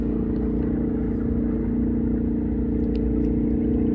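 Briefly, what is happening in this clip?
Motorboat engine running steadily, a constant low drone that does not rise or fall, with a few faint clicks close by.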